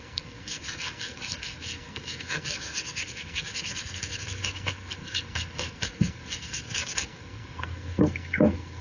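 Paintbrush scrubbed over paper coloured with watercolour pencils, a fast run of short rubbing strokes, then two short knocks near the end, the second the loudest.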